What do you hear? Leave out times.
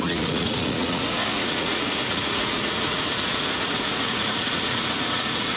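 Small engine of an MTD 4.75 hp snowblower running steadily.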